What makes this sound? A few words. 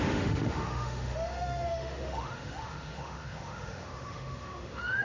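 siren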